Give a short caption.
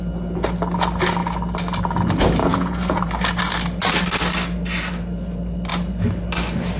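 Scattered light clicks and taps of small plastic toy figures and props being handled on a wooden tabletop.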